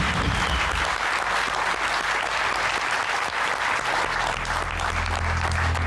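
Studio audience applauding, a dense clapping that eases slightly near the end.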